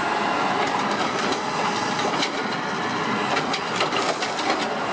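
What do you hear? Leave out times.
Automated side-loading garbage truck running as it drives between stops and pulls up to the next carts, its engine steady throughout, with hisses of its air brakes and scattered clanks.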